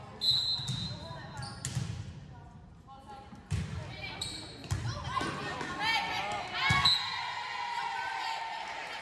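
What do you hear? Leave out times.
Volleyball being played in a gymnasium: repeated sharp ball hits and thuds echo through the hall, with players and spectators shouting in bursts.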